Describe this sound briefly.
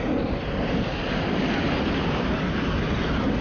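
Lake Michigan waves washing on the beach with wind buffeting the microphone, a steady rushing noise.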